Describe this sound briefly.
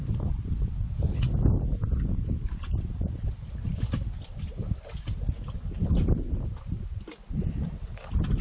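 Wind buffeting the microphone in a fluctuating low rumble, with scraping and clicking as a rope is hauled hand over hand up out of a well over its concrete rim.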